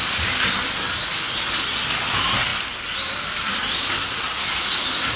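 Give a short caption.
1/24-scale slot cars racing on a multi-lane track: the high whine of their small electric motors, rising and falling in pitch again and again as the cars speed up and slow down around the circuit.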